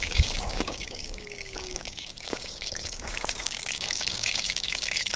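Hot oil sizzling in a kadhai over a wood fire, a dense patter of fine crackles over a steady hiss.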